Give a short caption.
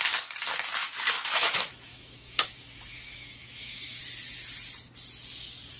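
Paper packaging rustling and crinkling as a stick-vacuum wand is pulled out of its paper sleeve and the wrapping is handled.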